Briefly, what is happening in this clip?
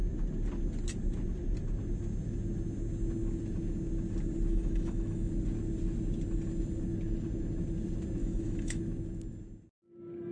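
Cabin noise of a jet airliner taxiing after landing: a steady low rumble of engines and rolling wheels.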